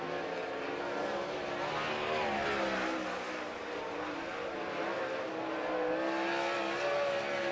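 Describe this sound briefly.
Several sprint car V8 engines running on a dirt track, their pitch rising and falling as they rev through the laps, with more than one engine often heard at once.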